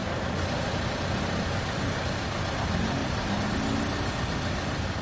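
Steady street traffic noise: vehicles running past, with a faint engine hum now and then.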